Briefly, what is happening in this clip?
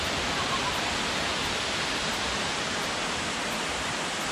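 Waterfall rushing.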